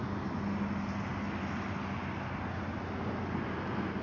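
Steady rumble and hiss of vehicle traffic with a low, even hum underneath.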